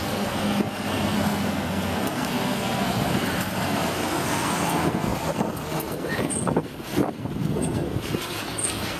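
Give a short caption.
Heavy utility bucket trucks driving past in street traffic, with a steady low engine hum over road noise.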